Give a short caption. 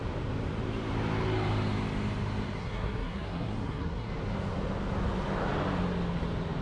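Road traffic: a steady low rumble of motor vehicles, with several vehicles swelling up and passing by.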